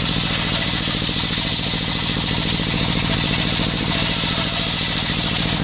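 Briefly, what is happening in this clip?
Stationary engine running steadily, driving a belt-driven table circular saw that rips a coconut-wood log lengthwise.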